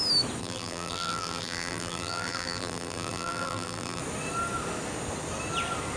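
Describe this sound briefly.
Birds chirping and calling.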